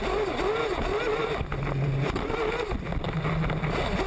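Small engine of a 1/8-scale off-road RC buggy, heard from on board, revving up and falling back again and again as the throttle is worked through the track's corners. Under it runs a rough rush of tyres on dirt and wind.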